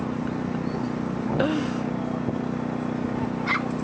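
Lure-coursing machine motor running with a steady hum, pulling the plastic-bag lure along its line. A couple of short yelps sound over it, about one and a half seconds in and near the end.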